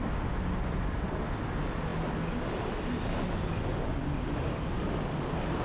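A car driving through city streets: a steady low rumble of engine and tyre noise, with the faint hum of surrounding traffic.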